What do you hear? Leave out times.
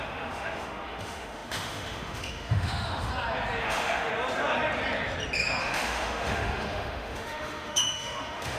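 Badminton play on a wooden hall floor: irregular sharp racket hits on the shuttlecock and short high squeaks of court shoes on the floor, with voices in the background.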